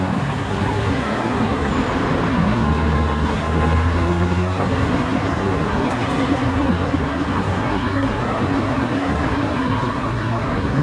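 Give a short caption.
Mariazellerbahn narrow-gauge electric train running along the line: a steady rumble with a constant low hum and scattered short clicks.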